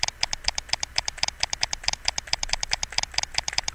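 Rapid, even tapping and clicking, about ten a second, as short quick brush strokes are painted on the computer.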